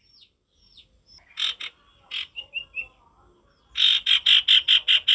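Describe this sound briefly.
Common iora (sirtu) singing.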